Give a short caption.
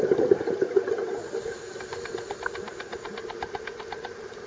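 Underwater sound on a reef: a steady crackle of many fine clicks.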